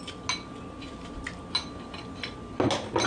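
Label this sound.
fork and bowl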